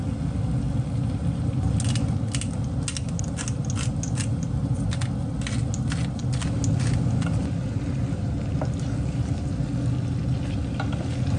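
Stirring in a pan: a utensil clicking and scraping against it, mostly in the first half, over a steady low rumble.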